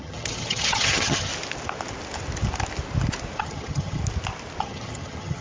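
Irregular small clicks and dull knocks of hands working at a spruce trunk, scraping hardened resin off the bark, after a short rustle about half a second in.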